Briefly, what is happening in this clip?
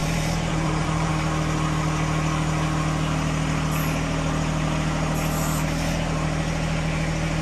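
Tractor engine running steadily near idle, its note shifting slightly a few times.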